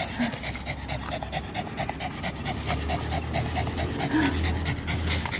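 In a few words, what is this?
dog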